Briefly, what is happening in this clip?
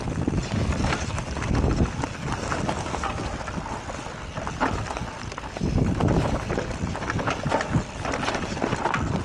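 Wind buffeting the action camera's microphone over the rumble of knobby tyres on a rough dirt trail, with frequent irregular knocks and rattles from a Mondraker Summum downhill mountain bike as it rides over bumps.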